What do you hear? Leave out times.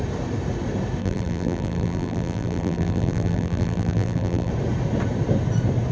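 Passenger train running, heard from an open coach doorway: a steady rumble of wheels on rails with wind noise.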